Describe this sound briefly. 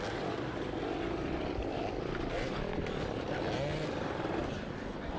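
Dirt bike engines revving up and down unevenly, the pitch rising and falling, from the rider's Kawasaki KLX110 pit bike and other enduro bikes working over log and rock obstacles.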